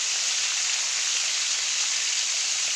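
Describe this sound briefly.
Whole fish frying in hot oil in a wok.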